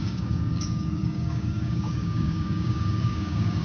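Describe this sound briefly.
Cabin of an Alstom NS-93 rubber-tyred metro train pulling away from a station: steady low rumble of the running gear and traction motors, with a faint tone, growing slightly louder as it gathers speed.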